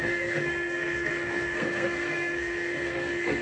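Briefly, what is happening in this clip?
A machine spindle running with a steady whine while a two-bladed spot cutter faces down a rocker-stud boss on a Holden 308 cylinder head, the cut chattering irregularly as it feeds down to depth.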